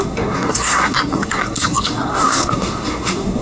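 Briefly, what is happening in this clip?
Close-miked chewing of boiled corn on the cob.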